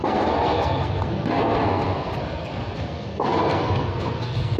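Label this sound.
tennis racket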